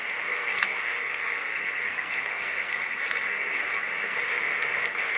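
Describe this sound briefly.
Steady rushing noise from a helmet camera on a bicycle ride through wet traffic: wind and wet-road noise on the microphone, with a faint steady high whine underneath.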